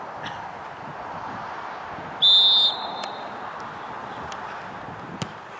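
Referee's whistle, one short blast about two and a half seconds in, over a steady background of outdoor noise, with a single sharp click a little later.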